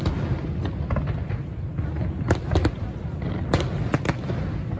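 Aerial fireworks display: a continuous low rumble of booming shells, with several separate sharp bangs cracking over it.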